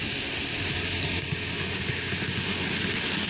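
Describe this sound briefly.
TOMIX N gauge model trains running on sectional track.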